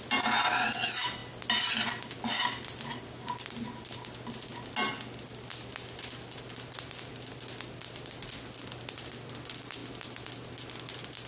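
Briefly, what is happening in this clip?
A metal spoon stirring and scraping cumin seeds around a small stainless steel pan over a gas flame, with the seeds rattling and skittering as the pan is shaken, while they dry-roast toward golden brown.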